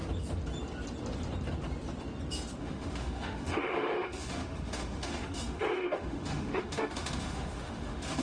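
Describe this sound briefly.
Ship-to-shore container crane at work, heard from the operator's cab: a steady low rumble from the hoist and trolley drives, with frequent clicks and knocks, as a container is lifted out of the ship's hold and carried over the wharf.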